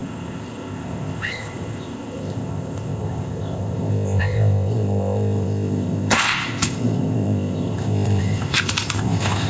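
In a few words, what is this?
air pistol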